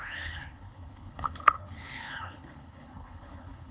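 A cat meowing twice, the calls about two seconds apart, with a sharp knock between them that is the loudest sound.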